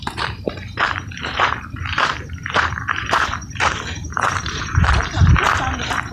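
Footsteps crunching on a gravel path, a steady walking pace of about two steps a second. A brief low rumble comes about five seconds in.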